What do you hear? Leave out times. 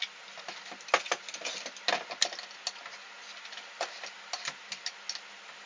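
Scattered clicks and small rattles of hard plastic as a steering column switch module, with its stalks and clock spring, is handled and taken apart by hand.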